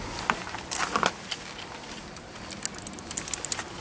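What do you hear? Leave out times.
Ratcheting flaring tool being worked on copper refrigerant tubing to form a 45-degree flare: irregular metallic clicks and short scrapes.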